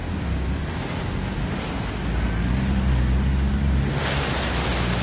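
An off-road 4x4's engine running, heard from inside the cab, under the rush of water splashing against the vehicle as it wades. The splashing grows much louder about four seconds in.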